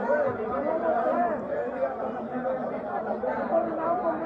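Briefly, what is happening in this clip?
Crowd chatter: many people talking at once in a large chamber, a steady hubbub of overlapping voices with no single voice standing out.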